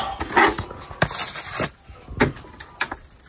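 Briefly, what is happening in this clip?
Irregular plastic clicks, snaps and knocks from a DVD case being handled and a disc being loaded into a DVD player.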